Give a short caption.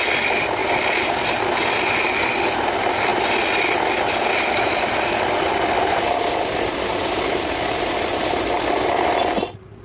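A hand-held chisel cutting a spinning wooden workpiece on a wood lathe: a steady rasping scrape of the tool on the wood, over the running lathe.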